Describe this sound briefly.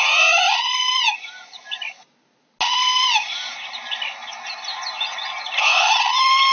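Parrot calling: shrill, arched squawks that rise and fall in pitch, coming in quick groups.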